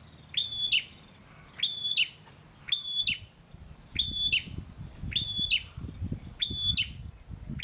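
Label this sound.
prenjak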